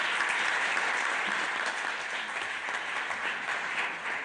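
Audience applause: a roomful of people clapping together, easing off a little toward the end.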